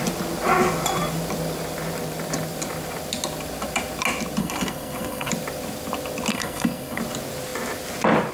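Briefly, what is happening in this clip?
Small machine screws being threaded and turned with a hand screwdriver, with clicks, taps and light metal knocks as a stepper motor is handled and fastened loosely to an end plate.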